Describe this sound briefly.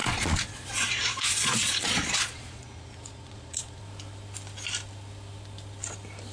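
Clear adhesive tape being pulled, cut and handled over a model glider wing.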